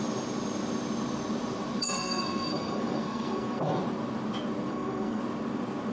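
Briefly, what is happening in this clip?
Inside a standing electric train's cab: the steady hum of its onboard electrical equipment, broken by a few sharp clicks and knocks.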